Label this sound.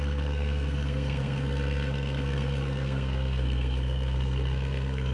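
car engine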